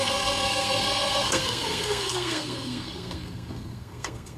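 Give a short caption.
Homemade belt-driven drill press powered by a two-speed washing-machine motor, started and stopped several times. There are sharp clicks, three loud stretches of the motor and belt drive running, and a steady lower hum in between.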